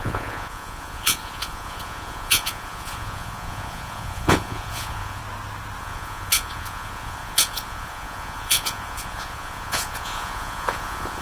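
Sharp, separate clicks and taps of hand tools and a wooden block being handled on a workbench while the end of a square handle blank is marked out, with one louder knock about four and a half seconds in.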